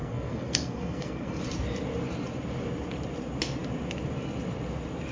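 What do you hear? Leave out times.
Small plastic toy parts clicking against each other as the wing piece of a pterodactyl figure is fitted on by hand. There are a few sharp clicks.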